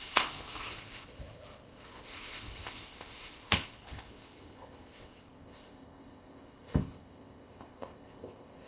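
Plastic wrapping rustling as an Akko 3087 V2 keyboard is handled on it, with sharp knocks of the keyboard case against a wooden desk, the loudest about three and a half seconds in. A few lighter knocks and taps follow near the end as the keyboard and its cable are picked up.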